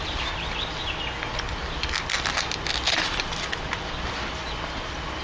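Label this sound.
metal detector shaft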